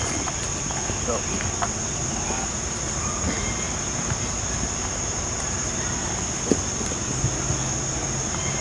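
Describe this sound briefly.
Steady high-pitched insect chorus from the surrounding woods.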